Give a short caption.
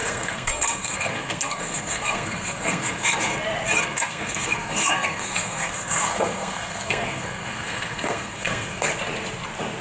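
A metal spatula stirring and scraping a thick, wet mix of taro stolons and fish roe around a steel wok, with irregular scrapes and knocks against the pan.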